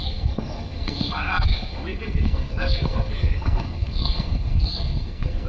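Horse hoofbeats on arena sand: irregular dull thuds, with one louder thump about a second in.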